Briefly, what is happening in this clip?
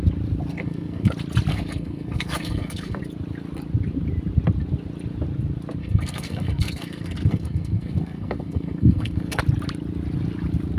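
Water lapping and trickling against a small boat's hull, with scattered small splashes and knocks, over a steady low hum.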